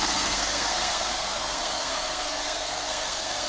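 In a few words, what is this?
air compressor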